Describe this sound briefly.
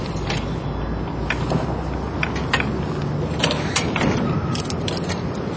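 Irregular sharp metallic clicks and clinks of fall-arrest and rescue hardware being handled at the tripod's base, over a steady low rumble.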